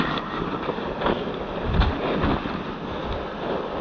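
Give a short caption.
Wind buffeting the microphone in gusts, a steady low rumble broken by irregular knocks and thumps.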